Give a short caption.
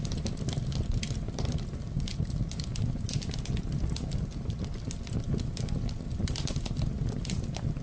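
Dark ambient background sound bed.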